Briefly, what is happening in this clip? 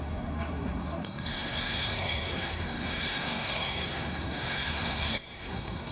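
Endodontic motor turning a rotary file in a contra-angle handpiece while shaping a root canal.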